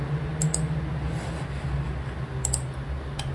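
A few short, sharp computer mouse clicks, a close pair about half a second in, another pair about two and a half seconds in and a single click near the end, over a steady low hum of room tone.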